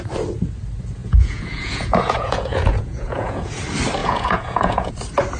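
Handling noise: a few sharp clicks and knocks mixed with rubbing and scraping. The loudest is a low thump about a second in.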